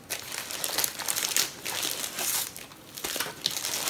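Clear plastic packaging bag crinkling and rustling in the hand, a run of irregular crackles.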